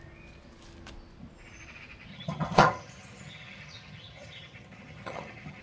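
Galvanised steel dustbin lid set down onto the bin over burning paper, a single loud metal clank about two and a half seconds in that smothers the flames. Faint bird chirps run underneath.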